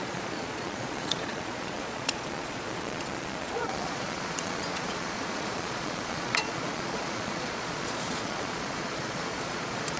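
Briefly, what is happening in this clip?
Dried whole spices dropped by hand into an empty glass teapot, giving a few sharp clicks against the glass.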